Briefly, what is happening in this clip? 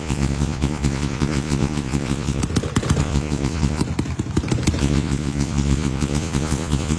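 Fireworks firing in rapid, continuous succession: a dense run of launch thumps, bangs and crackling bursts like machine-gun fire.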